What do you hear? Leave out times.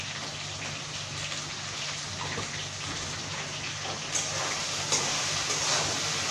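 Potato pieces frying in oil in a steel wok, a steady sizzle with fine crackles.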